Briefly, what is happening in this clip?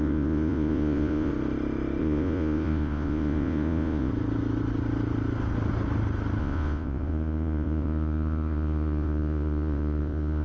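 CCM 604 E supermoto's single-cylinder engine running on the move.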